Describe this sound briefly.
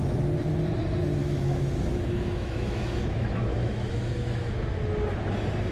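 Fishing boat's engine and deck hydraulics running with a steady drone while a crab pot is hauled, with sea and wind noise over the deck.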